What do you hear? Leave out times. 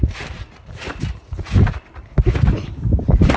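A trampoline under a person bouncing on it.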